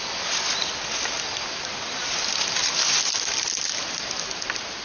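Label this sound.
leaf rustling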